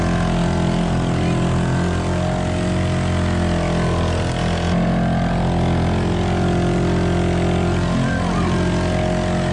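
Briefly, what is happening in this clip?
A Honda four-stroke bumper-boat motor running steadily close by, with the motors of other bumper boats running around it.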